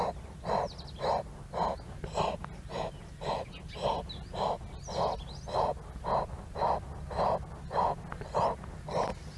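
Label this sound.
calf breathing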